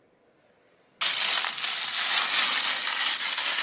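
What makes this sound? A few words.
chocolate mold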